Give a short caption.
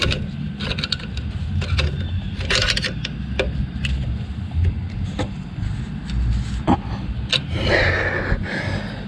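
Hand work on a Harley-Davidson Ironhead engine's pushrod covers: scattered sharp metal clicks and clinks with short scrapes as the covers are pushed down and snapped into place, over a steady low hum.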